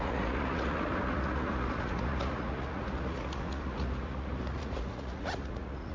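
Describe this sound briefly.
City street traffic.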